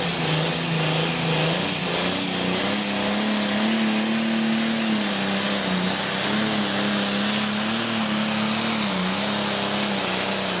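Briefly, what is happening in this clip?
A green pulling tractor's engine running flat out at high revs during a pull down the track.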